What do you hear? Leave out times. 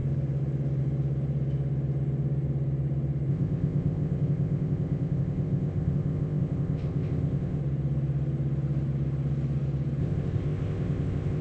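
Boat engine running at a steady speed, an unbroken low drone.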